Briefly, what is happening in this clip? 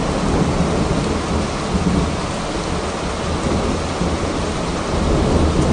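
Rain falling steadily on a paved courtyard.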